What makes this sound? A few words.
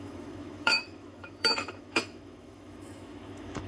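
pot lid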